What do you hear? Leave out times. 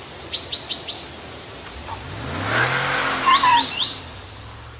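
Small birds chirping in quick runs of three or four calls while a car drives past.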